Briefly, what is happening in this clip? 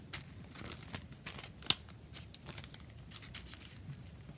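Paper cards and stationery being handled: soft rustling and light taps and clicks.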